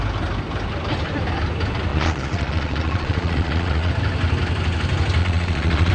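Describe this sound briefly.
Tow truck engine idling steadily with a low rumble.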